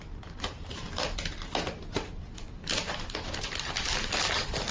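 Soft rustling and crinkling of plastic packaging as hands open a padded mailer and draw out a wrapped item, with scattered light clicks.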